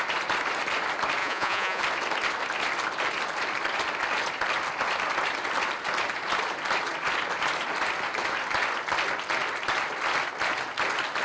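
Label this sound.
applause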